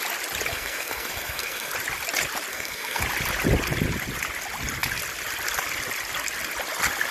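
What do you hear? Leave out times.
Rainwater running down a stony woodland path that heavy rain has turned into a small stream.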